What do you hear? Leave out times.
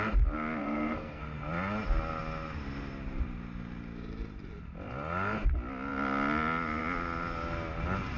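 Dirt bike engine heard from the rider's helmet, revving up and falling back again and again as the bike accelerates, shifts and rolls off around a motocross track.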